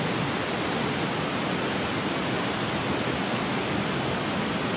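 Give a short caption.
River water rushing steadily.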